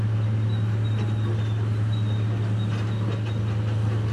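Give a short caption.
Motor grader's diesel engine running steadily with a low hum as the machine grades the dirt.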